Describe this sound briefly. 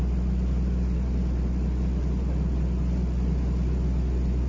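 Boat engine running steadily under way, heard from on board: a constant low drone that holds the same pitch and loudness throughout.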